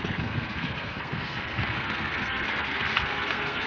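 Steady hiss and low rumble of street traffic, with no distinct event standing out.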